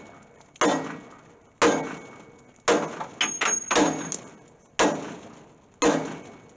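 Sledgehammer blows on steel, driving a new bushing into the loader-arm pivot bore of a Bobcat 873 skid steer. Heavy metallic clangs land about once a second, each ringing briefly, with a quick run of lighter knocks about halfway through. The bushing's end is mushrooming under the blows rather than seating flush.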